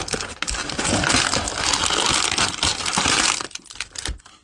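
Plastic cello-wrapped trading card packs crinkling as they are pulled out of their cardboard box, a dense crackle that dies down to a few clicks near the end.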